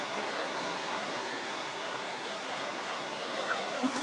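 A steady, even rushing hiss. A few faint knocks come in near the end.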